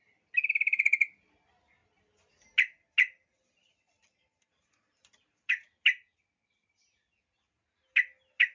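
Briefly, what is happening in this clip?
Female yellow-vented bulbul calling to draw a male.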